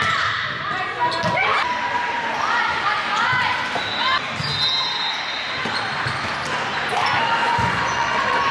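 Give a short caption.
Indoor volleyball play: the ball being struck and bouncing on the court, with several sharp hits among players and spectators shouting and talking, echoing in a large gym.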